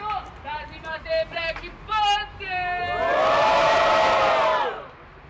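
Crowd of young spectators shouting and whooping in answer to a call for noise for a rap battle MC. About two and a half seconds in, the separate shouts swell into one loud, sustained collective yell that lasts nearly two seconds and then drops off.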